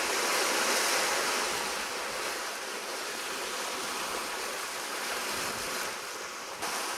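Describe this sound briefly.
Seawater rushing and splashing along the hull of a sailing yacht under way, with wind buffeting the microphone.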